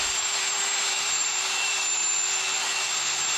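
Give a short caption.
Electric drill spinning a foam polishing pad with cutting paste against a plastic headlight lens, in the compound-polishing stage after wet sanding.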